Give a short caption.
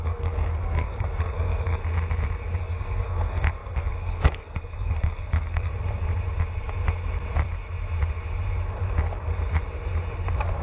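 Heavy wind rumble on the microphone of a road bike riding in a racing pack at about 21 to 27 mph, over steady tyre and road noise, with scattered short clicks and ticks.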